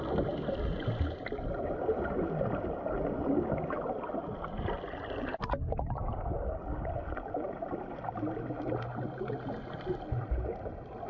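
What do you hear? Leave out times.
Muffled underwater noise from a submerged microphone: a low churning rumble of moving water and bubbles.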